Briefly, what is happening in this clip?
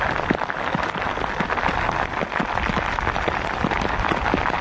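Heavy rain pouring down around an open wooden boat at sea.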